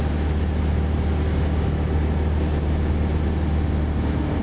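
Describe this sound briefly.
Cessna 177B Cardinal's four-cylinder Lycoming engine and propeller droning inside the cabin on the landing approach.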